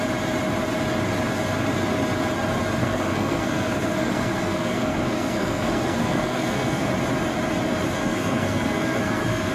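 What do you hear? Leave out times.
Heavy road-paving machinery running steadily, a diesel drone with a faint steady whine over it.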